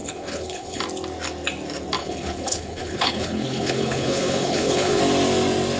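Close-up mouth sounds of someone eating with his fingers: wet chewing and smacking clicks, sharpest about three seconds in, over a steady low hum. In the second half a low drone swells up and becomes the loudest sound.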